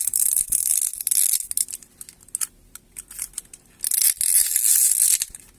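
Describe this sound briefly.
Battery adhesive strip of a Xiaomi Redmi 9T being peeled and pulled out from under the battery: a crackling, tearing noise in two long stretches.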